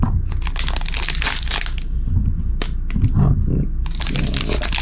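Foil trading-card pack wrapper crinkling as it is handled in the hands, dense crackles at first, quieter with a few sharp clicks in the middle, then crinkling again near the end.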